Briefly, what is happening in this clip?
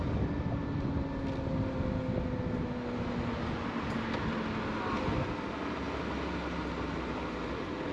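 Motorcycle riding along with heavy wind rush over the microphone and its engine running underneath.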